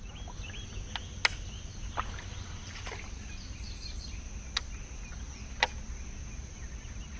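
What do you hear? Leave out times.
Outdoor lakeside ambience: a steady high insect drone over a low rumble, with birds chirping.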